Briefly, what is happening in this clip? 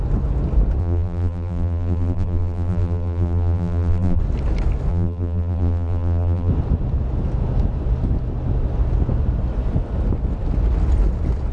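Suzuki SJ413 four-wheel-drive driving at steady speed, its engine droning evenly over low road rumble, with heavy wind buffeting the microphone. A few faint clicks, such as body rattles, come through now and then.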